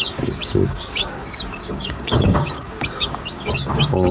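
Newly hatched chicks peeping continuously: many short, high, falling peeps overlapping one another. A single sharp knock comes about halfway through.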